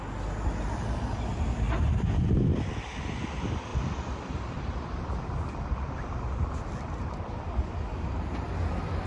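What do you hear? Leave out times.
City street traffic noise: a steady low rumble of vehicles.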